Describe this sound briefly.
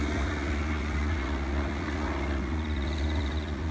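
Remote-control FMS T-28 Trojan model plane in flight, its onboard sound module playing a steady, low piston-engine drone over its electric motor and propeller.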